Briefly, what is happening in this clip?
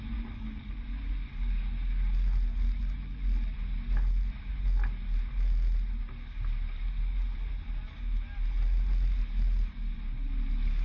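Wind rumbling on the microphone of a sailboat under way, over the rush of water along the hull and a steady low hum.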